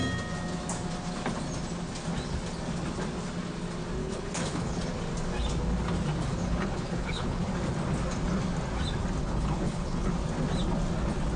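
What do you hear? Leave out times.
HTM GTL8 articulated tram running on its rails, heard from inside the car: a steady low rumble of wheels and running gear with scattered clicks, and faint whines that rise and fall.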